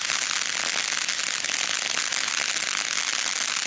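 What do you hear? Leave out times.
Hokus Pokus category 2 fountain-and-mine firework burning: a continuous hiss of spraying sparks, thick with crackling.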